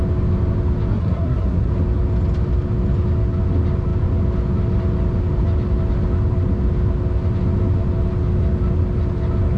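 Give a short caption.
A car driving at steady speed: constant road and engine rumble with a steady hum.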